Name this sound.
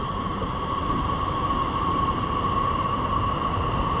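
train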